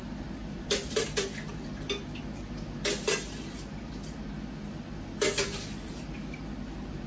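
A metal spoon clinking against a stainless steel pot and blender jar as boiled tomatillos and green chiles are scooped into the blender. There are a few sharp clinks, in small clusters about half a second in, around two and a half seconds in, and once more about five seconds in, over a steady low hum.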